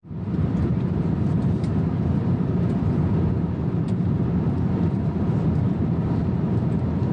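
Steady cabin noise of an Airbus A350-900 in cruise flight, an even low rush of airflow and engines, starting a moment in after a brief silence.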